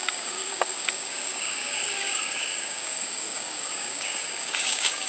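Steady insect chorus of crickets in the forest, with a high continuous buzz and swells that rise and fade. A few small clicks come in the first second and again near the end.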